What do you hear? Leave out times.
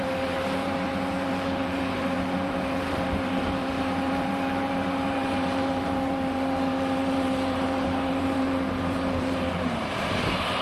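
Liebherr R980 SME front shovel's diesel engine and hydraulics running at steady high revs as it works.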